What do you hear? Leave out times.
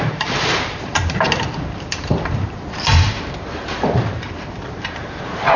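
Metal tyre lever clicking and scraping against the wheel rim as a stiff-sidewalled tyre's bead is pried over the rim by hand. The clinks and knocks are irregular.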